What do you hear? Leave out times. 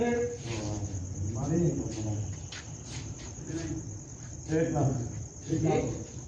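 Crickets chirping in a steady, high, continuous chorus.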